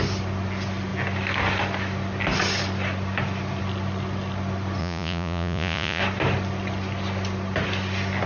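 Hands kneading soft yeast dough in a glass bowl: irregular squelches and slaps of the dough, with a few sharper knocks against the bowl. A steady low hum runs underneath.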